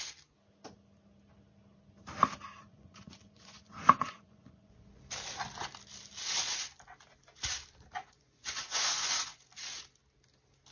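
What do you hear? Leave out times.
Kitchen knife cutting long eggplants on a wooden cutting board: single sharp knocks of the blade against the board.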